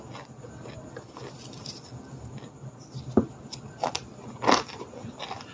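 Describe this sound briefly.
Hardened cornstarch chunks being bitten and chewed close to the microphone: irregular sharp crunches, a few of them louder.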